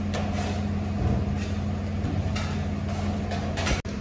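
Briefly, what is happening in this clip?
Metal ladles scraping and knocking against large metal cooking pans as rice is scooped and served, with scattered sharp clanks, over a steady low hum.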